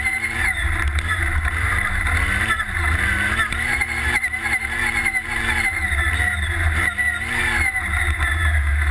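Redline Revolt off-road buggy's engine running under way, its revs rising and falling over and over with the throttle, over a steady low rumble.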